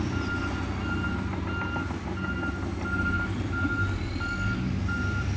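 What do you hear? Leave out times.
Diesel engines of heavy earthmoving machines running, their pitch rising and falling with the work.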